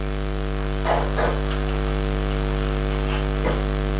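Steady electrical mains hum, a low buzz with several steady higher tones above it. A few faint, short sounds come through it about a second in and again near the end.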